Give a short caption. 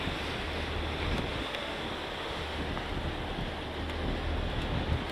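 Wind buffeting the microphone over choppy open sea, with waves slapping and splashing and a low hum underneath.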